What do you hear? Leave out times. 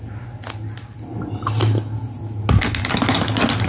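Lipstick tubes being handled: a run of small clicks and clattering as the cased lipsticks are picked up from a pile and turned in the hand.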